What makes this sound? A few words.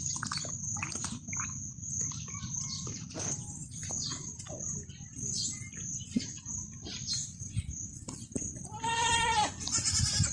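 goat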